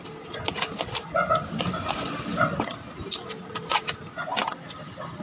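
Close-up eating sounds of a person eating rice by hand: irregular wet clicks of chewing and lip smacks, with a few light taps.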